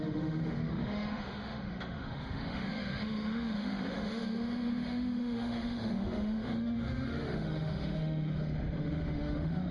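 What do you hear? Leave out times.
Race car engines on a dirt track, revving up and down over and over as the cars accelerate and lift through the corners, with more than one engine heard at once at times.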